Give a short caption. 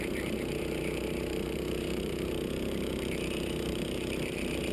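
Go-kart engine running hard at speed, heard from on board the kart.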